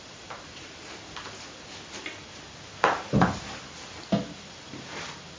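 Shoelaces being pulled and tied, with soft rustles and small clicks, then three dull thumps about halfway through as the shoes are set down on a jute rug.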